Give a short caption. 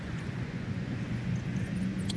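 Small stream flowing, with wind buffeting the microphone and a low steady hum underneath.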